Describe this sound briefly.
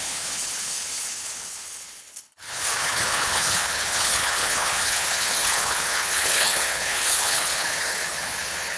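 Kranzle K1322TS electric pressure washer spraying a wide fan of water from its gun onto a vehicle panel: a steady hiss of water spray.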